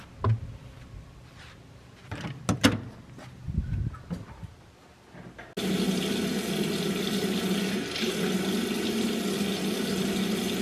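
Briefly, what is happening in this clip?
Scattered clicks and knocks from handling and a door's lever handle.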